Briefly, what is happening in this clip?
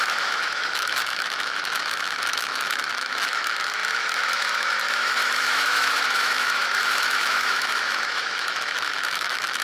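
Winged 360 sprint car's V8 heard from an onboard camera.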